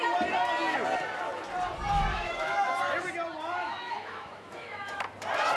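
Baseball spectators chattering, many voices overlapping with no single clear speaker. About five seconds in a short sharp knock, the pitch striking the batter's helmet, and voices rise in alarm at the very end.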